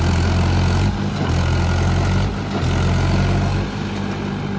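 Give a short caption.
Mahindra 575 DI tractor diesel engine running hard under load.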